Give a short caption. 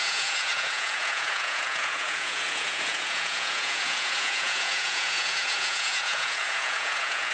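Plarail E6 Series Komachi toy shinkansen, its motor swapped for a Tamiya Ultra-Dash Motor, running laps on plastic track.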